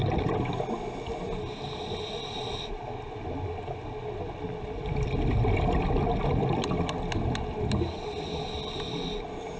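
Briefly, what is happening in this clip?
Scuba diver breathing through a regulator underwater.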